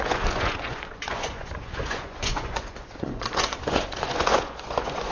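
Plastic vapour-barrier membrane crinkling and rustling as it is handled, in a string of irregular short crackles.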